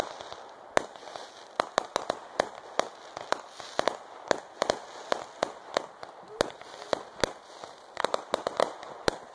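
Fireworks going off in a rapid, irregular run of sharp bangs, about three a second, with crackling between them.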